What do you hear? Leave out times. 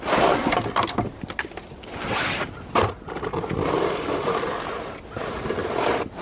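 A roof rake's blade scraping and dragging heavy wet snow and ice off a roof edge, in several rough swishing pulls as the snow slides and falls, with a few sharp knocks among them.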